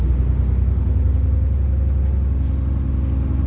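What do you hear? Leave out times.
Interior sound of an ADL Enviro 400 diesel double-decker bus on the move, heard from the passenger saloon.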